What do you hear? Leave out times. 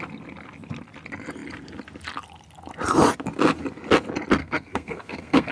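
Close-miked eating of fried noodles.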